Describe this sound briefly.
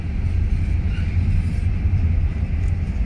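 Freight train of covered hopper cars rolling past: a steady low rumble of wheels on rail.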